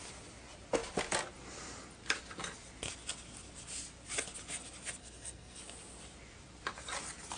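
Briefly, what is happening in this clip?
Light rustling and scattered small clicks of a foam model-airplane elevator being picked up and handled.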